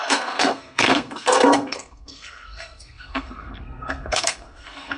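Clicks, taps and rattles of small tools and objects being handled on a workbench: a cluster in the first two seconds, then two sharp clicks near the end.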